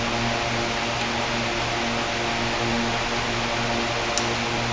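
Steady electrical hum with an even fan-like hiss. A single light click comes about four seconds in.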